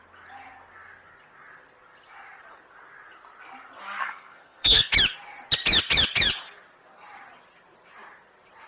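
Caged parakeets squawking: a loud, shrill pair of calls about halfway through, then three or four more in quick succession, over softer bird calls throughout.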